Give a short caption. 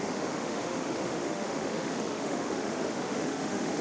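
River water rushing over boulders and white-water rapids, a steady, unbroken rush.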